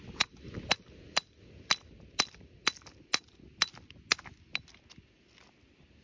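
Steel geological hammer striking a hard beach cobble to split it: about ten sharp metallic clinks, two a second, each with a short high ring, then they stop; one fainter knock comes near the end.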